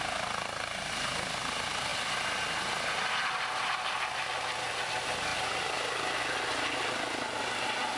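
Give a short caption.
Eurocopter EC135 air-ambulance helicopter lifting off and climbing away, its turbines and rotors running steadily at flight power: a constant whine of several tones over the rotor noise.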